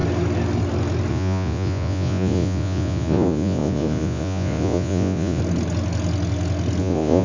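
Chevrolet Corvette ZR1's supercharged 6.2-litre LS9 V8 idling steadily through an Akrapovic exhaust with American Racing long-tube headers.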